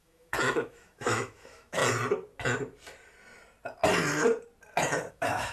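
A man coughing and clearing his throat, about seven harsh coughs in short bunches spread over several seconds.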